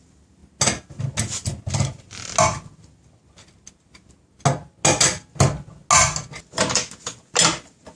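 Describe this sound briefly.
An irregular run of light clicks and knocks from handling and moving about.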